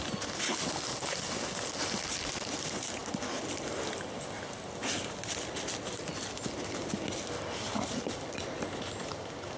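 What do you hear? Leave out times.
Boots shifting on wet grass and a roe deer carcass being moved about on the ground: soft rustling with scattered short knocks.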